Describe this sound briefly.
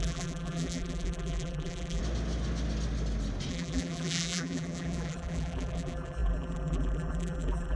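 Tractor engine running steadily, heard from inside the cab while it pulls and drives a SIPMA PS 1312 baler baling hay.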